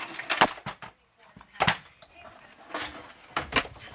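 Knocks and clunks of a hand-held power drain snake being lifted out of its metal carrying case and set down: a handful of sharp knocks about a second apart.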